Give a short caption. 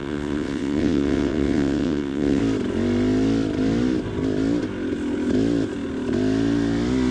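2019 KTM 300 XC single-cylinder two-stroke dirt bike engine running under the rider's throttle on slow singletrack.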